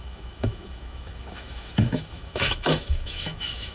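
Small hard items being handled on a work surface: a few faint clicks, then three sharp clicks and knocks about two seconds in. Near the end, light repeated scraping strokes begin as the flat tool works at leftover battery adhesive.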